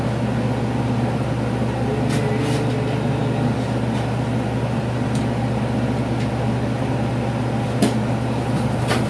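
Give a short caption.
Steady low electric hum and airflow of a running box fan.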